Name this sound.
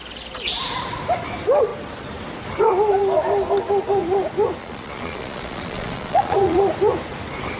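animal call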